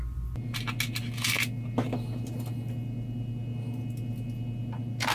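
A few light clicks and knocks of a clear plastic parts tray and loose screws being handled and set down on a workbench, the loudest about a second in and another near the end.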